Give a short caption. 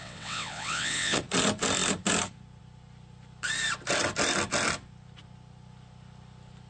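A hammer tapping on a wooden deck rail.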